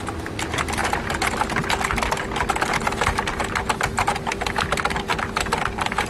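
Rapid, continuous typing on a computer keyboard, many quick irregular key clicks, with a faint steady tone underneath from about half a second in.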